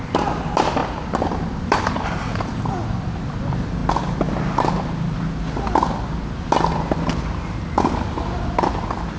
Poznan, downtown, Nosowskiego street, tenis courts - afternoon practice
tennis ball pop right left right, players groaning when smashing the ball
Polska, European Union, 8 July